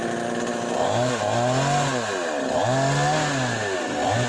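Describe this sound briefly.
Small two-stroke petrol chainsaw cutting tree branches.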